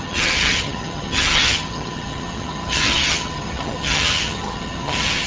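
Wet climbing rope being drawn hand over hand through a rope brush, a swishing rub with each pull, five pulls about a second apart.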